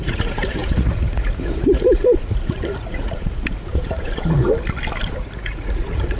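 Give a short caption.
Muffled underwater sound of water moving past the camera as a swimmer kicks with fins, with short gurgling bubble blips.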